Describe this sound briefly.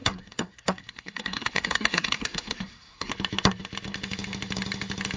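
Infantry live fire.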